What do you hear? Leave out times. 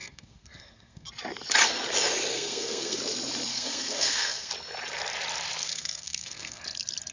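Water rushing from an outdoor spigot into a rubber water balloon held on the nozzle, with water spilling and splashing onto the ground below.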